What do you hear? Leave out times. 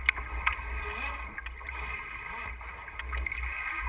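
Sailboat under way: water rushing and splashing along the hull, with wind rumbling on a bow-mounted camera's microphone, and scattered short knocks from the crew working the foredeck gear.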